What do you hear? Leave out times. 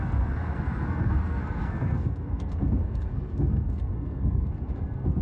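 Road and engine noise heard from inside a car cruising at freeway speed.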